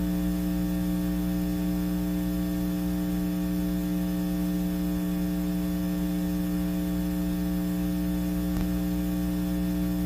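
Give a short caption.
Steady low electrical hum with a stack of fixed tones.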